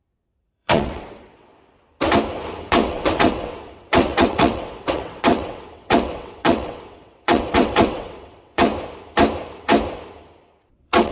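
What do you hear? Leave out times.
Semi-automatic pistol shots in an indoor range, each with a short echoing tail.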